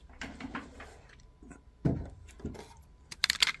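Handling noise as a speaker cabinet is moved and set down on the floor: a dull knock about two seconds in, another shortly after, and a quick rattle of small clicks near the end.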